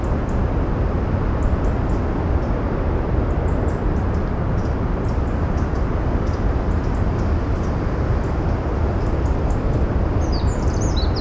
Ploumanach, France - Birds at sunset, sea and wind
Couché du soleil à Ploumanach oiseaux, mer et vent dans les arbres
Ploumanach, Sunset between the trees, waves and wind .It's Cold
/Oktava mk012 ORTF & SD mixpre & Zoom h4n
Perros-Guirec, France